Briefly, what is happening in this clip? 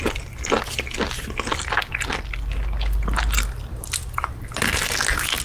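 Close-miked eating: bites into sausages dipped in cheese sauce and steady chewing.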